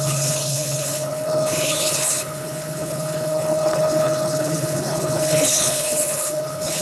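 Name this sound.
grinding wheel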